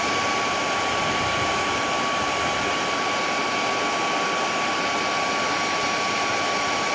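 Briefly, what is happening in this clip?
Hair dryer running steadily.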